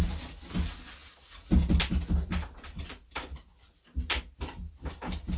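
Irregular wooden knocks, bumps and rubbing as a plank door is worked over by gloved hands with a stain rag, with short clicks among the low thuds.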